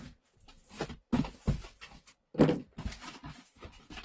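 Packing tape being ripped off a cardboard box and the flaps pulled open: a run of rough tearing and scraping sounds, the loudest about one and a half and two and a half seconds in.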